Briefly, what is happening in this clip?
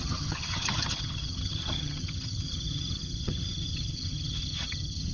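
Crickets chirping steadily: short high chirps, often in pairs, repeating through the whole stretch over a continuous higher insect trill. Beneath them runs a low rumble, with a few sharp clicks of handling.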